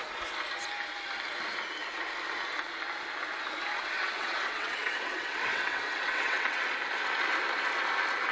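Large congregation applauding, a steady dense clapping that grows a little louder toward the end.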